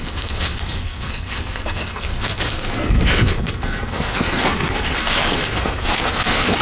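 Softbox fabric being handled and pressed down while its outer diffuser is fastened with Velcro: light rustling with scattered small clicks, a dull thump about three seconds in and a sharp click near the end.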